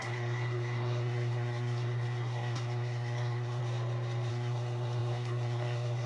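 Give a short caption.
Electric drive motor of a screw-and-nut driven lift, under a test load of weights.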